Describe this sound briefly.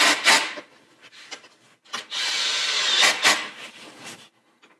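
Cordless drill driving T30 Torx screws into the front bumper's top mounting points.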